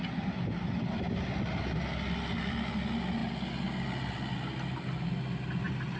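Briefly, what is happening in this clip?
Kobelco mini excavator's diesel engine running steadily while the machine digs, with a fainter higher whine that rises and falls.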